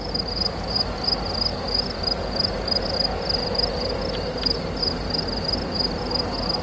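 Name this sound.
insects, freight train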